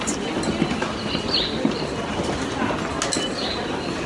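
Footsteps on a hard tiled subway-station floor, with a few sharp clicks standing out, under a steady murmur of voices and station noise.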